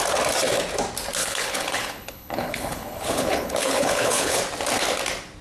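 Clear plastic bags of Lego pieces being pulled out of a cardboard box: crinkling plastic with the small bricks clicking and rattling inside, in two bursts of a few seconds each.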